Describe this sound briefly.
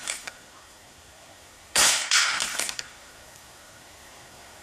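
FN Browning Trombone .22 pump-action rifle firing at cans.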